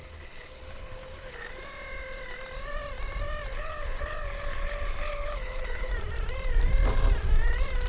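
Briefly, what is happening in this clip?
Electric whine of a 1/10 Vanquish RC rock crawler's Hobbywing Fusion Pro brushless motor and gear drivetrain, its pitch wavering up and down with the throttle as the truck crawls.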